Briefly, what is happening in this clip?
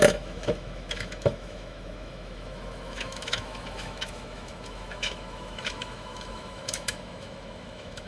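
Handling noise from a toy model car and its cardboard box.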